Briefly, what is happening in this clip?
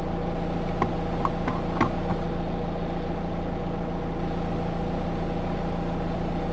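Steady hum of a stationary car idling, heard from inside the cabin.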